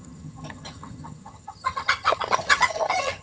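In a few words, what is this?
knife chopping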